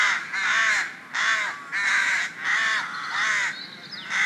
Pl View Rd, St Mawes, Truro, UK - Rookery
I got the ferry from Falmouth to St Maws in a stiff westerly wind, but on landing and only after a short walk I came across a lovely sheltered valley with a large Rookery in it. The sound of the sea in the background along with a few seagulls help to set the scene. Sony M10 built-in mics.
22 March, ~12:00